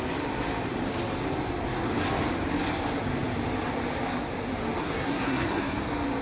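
410 sprint cars racing on a dirt oval, their 410-cubic-inch V8 engines a steady, unbroken roar as the field circles the track.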